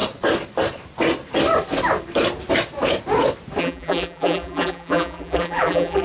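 A newborn puppy squealing and whimpering in quick, short, faint cries about three times a second, some rising in pitch, as it is held up and tipped head-down in early neurological stimulation handling.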